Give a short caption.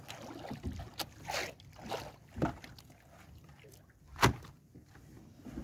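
Fishing net being hauled by hand into a small wooden boat: wet net and water splashing and dripping as it comes over the side.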